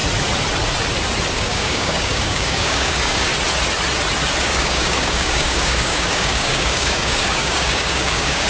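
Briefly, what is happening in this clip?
Steady rain falling, an even hiss.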